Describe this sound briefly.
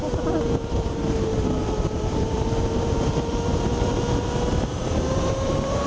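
Motorcycle engine running at freeway speed, with wind rushing over the microphone.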